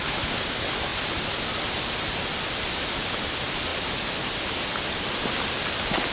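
Steady, even hiss with no distinct event, brightest in the high range: the recording's own background hiss in a quiet outdoor spot.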